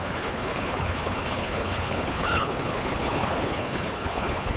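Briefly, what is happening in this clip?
Low surf washing onto a sandy beach.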